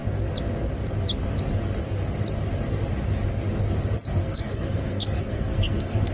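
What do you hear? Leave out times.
Baby chick peeping in short, high chirps.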